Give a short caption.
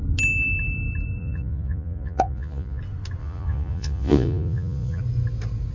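Car running with a low, steady rumble.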